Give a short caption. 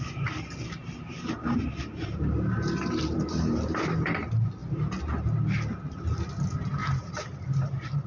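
Hands scrubbing a motorcycle's seat cover and bodywork with soap and water: irregular wet rubbing and dripping.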